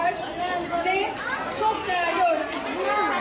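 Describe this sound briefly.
Many children's voices chattering and calling out at once, high-pitched and overlapping, with no single speaker standing out.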